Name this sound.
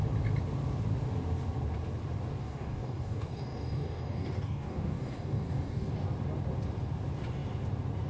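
bus engine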